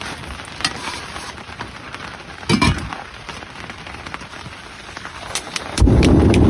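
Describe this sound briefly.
Portable gas stove: a few sharp clicks.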